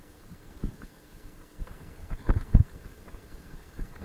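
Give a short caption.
Mountain bike rolling over a dirt singletrack, heard through a camera mounted on the bike: a low rumble with irregular sharp knocks and rattles as it jolts over bumps.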